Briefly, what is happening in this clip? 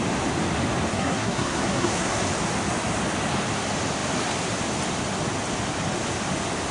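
Ocean surf washing onto a sandy beach, with wind buffeting the microphone.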